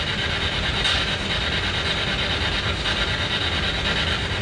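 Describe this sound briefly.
SB7 spirit box sweeping through radio frequencies, giving a steady hiss of radio static with faint choppy flickers as it jumps between stations.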